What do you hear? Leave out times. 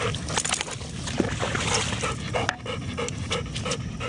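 Yellow Labrador retriever panting in shallow pond water.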